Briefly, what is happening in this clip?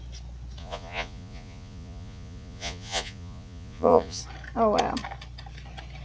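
Small clicks and scratches of fingers picking at a necklace's gift box and packaging, trying to free the necklace without ripping the box.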